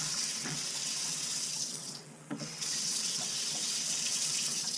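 Water running from a Moen single-handle kitchen faucet into the sink, a steady rush that cuts out briefly a little over two seconds in and starts again with a knock. The over-greased new cartridge lets the weight of the handle shut the faucet off.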